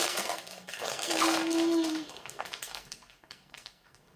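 A foil blind-bag packet crinkling as it is handled and pulled at, with a voice over it in the first two seconds. Fainter rustles follow, and there is a sharp click near the end.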